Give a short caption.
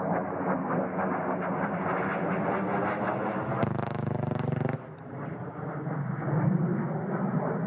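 Panavia Tornado's twin RB199 jet engines rumbling as the aircraft closes in on a strafing run.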